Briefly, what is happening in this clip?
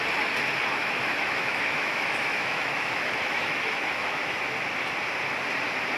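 Steady rain falling, an even hiss with no pauses.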